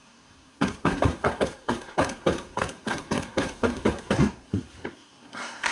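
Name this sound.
knocking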